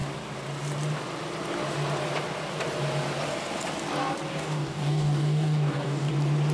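Suzuki Grand Vitara 4x4's engine running steadily under load as it crawls through a deep muddy rut, getting louder about five seconds in.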